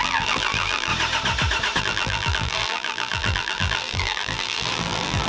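Toyota FJ62 Land Cruiser's 3F inline-six cranking and catching in a rough, uneven start, then settling toward a steadier idle about five seconds in. It is the first start since a failed starting relay was replaced.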